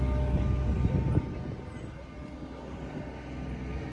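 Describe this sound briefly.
Heavy diesel semi-truck engine idling close by: a loud, steady rumble.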